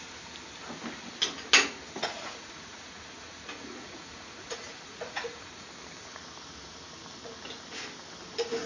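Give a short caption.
A metal spoon clinks and knocks against an aluminium pan of simmering curry sauce, with dishes and pots clattering over a steady hiss.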